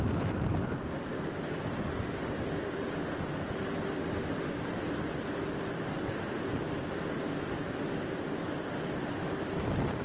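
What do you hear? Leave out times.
Steady rushing noise of a french-fry freezing line: conveyor machinery and the air blowers of a fluidized IQF freezer.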